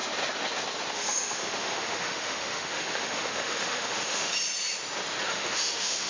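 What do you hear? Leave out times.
Cars of a mixed freight train rolling past close by: a steady clatter and rumble of steel wheels on the rails, with short high-pitched wheel squeals several times.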